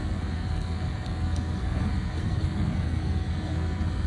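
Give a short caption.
Steady low hum and hiss of background noise, with a few faint clicks from the e-bike's shifter and cables being handled.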